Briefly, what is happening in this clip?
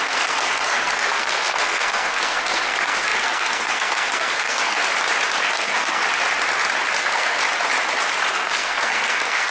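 Audience applauding at a steady, even level.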